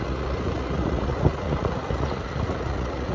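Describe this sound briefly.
Steady vehicle noise heard from a vehicle moving along a street: a constant rumbling mix of engine and road noise.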